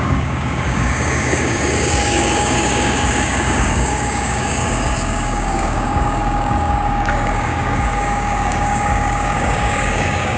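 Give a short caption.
Large farm tractor's diesel engine running steadily at low revs, under a steady hiss of wind and surf.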